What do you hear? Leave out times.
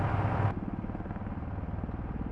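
Helicopter-like rotor hum of a large multirotor cargo drone.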